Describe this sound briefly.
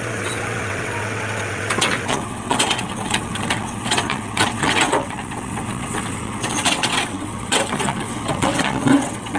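JCB backhoe loader's diesel engine running steadily while its backhoe bucket digs into rocky soil, with repeated clanks and scrapes of stones against the steel bucket.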